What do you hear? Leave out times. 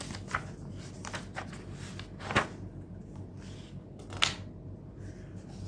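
Book pages being turned and rustled now and then, with a dozen or so sharper paper clicks, over a steady low hum.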